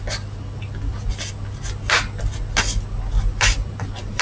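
Thick Stabilo Woody crayon-pencil tip working on acrylic-painted paper: faint scratching, then four sharp taps spaced a little under a second apart as it dabs short marks.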